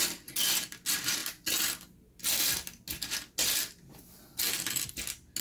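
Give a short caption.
Small plastic building bricks clattering as a hand rummages and sifts through a loose pile of them.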